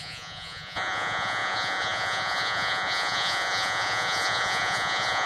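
Massey Ferguson 385 tractor's four-cylinder diesel engine running steadily as it pulls a disc harrow, under a loud even hiss that starts abruptly about half a second in and drops away near the end, with faint high squeaky chirps over it.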